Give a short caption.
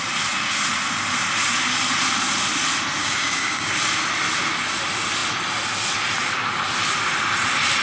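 Small gas turbine of a 50 kg scale EC135 model helicopter running on the ground, a steady whining hiss with its rotor turning.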